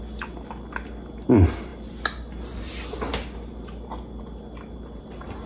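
A man's short falling hum about one and a half seconds in, with a fainter one a little after three seconds, among a few faint clicks and taps.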